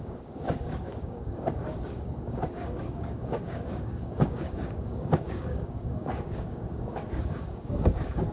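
Steel kitchen knife cutting through goat skin and tapping down onto a plastic cutting board about once a second, over a low steady rumble.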